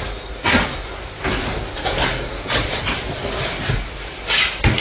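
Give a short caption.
Scattered light knocks, clicks and rubbing of cabinet panels and quick-release bar clamps being handled, at irregular intervals.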